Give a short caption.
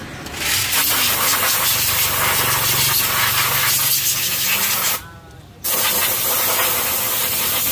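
A pressurised spray hissing loudly and steadily at the open clutch of a motorcycle engine.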